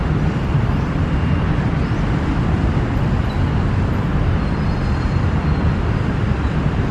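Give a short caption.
Steady low rumble of city road traffic.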